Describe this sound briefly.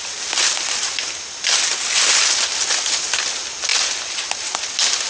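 Machete blade swiping through the leafy end of a green sapling: a string of sharp, irregular chops, each with a swish and rustle of leaves and twigs.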